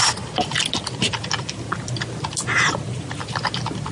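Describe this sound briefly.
Close-up eating sounds: chewing of soft, spicy jjamppong porridge with cheese and seaweed flakes, with frequent sharp clicks of chopsticks and a spoon against the pan and bowl.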